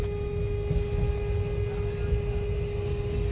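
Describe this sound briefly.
Shramjeevi Express passenger train running at speed, a steady low rumble of wheels on rails and rushing air at the open coach door.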